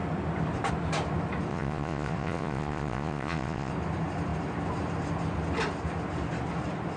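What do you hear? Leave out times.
DB class 139 electric locomotive running at speed, heard from its cab: a steady rumble with a low hum.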